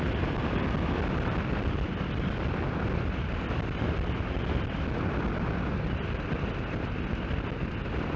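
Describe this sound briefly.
Steady, loud wind rumble on the microphone of a Kawasaki Z750S motorcycle cruising at speed, with the bike's running and road noise underneath.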